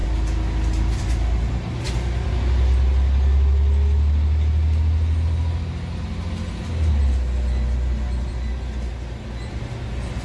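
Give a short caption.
Scania OmniCity bus heard from inside the saloon on the move: a low engine drone that swells and eases several times as it pulls and backs off, with the faint whine of its ZF automatic gearbox rising and falling in pitch.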